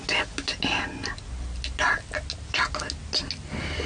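Soft, quiet whispering with many short, sharp clicks scattered through it, easing off into a lull in the middle.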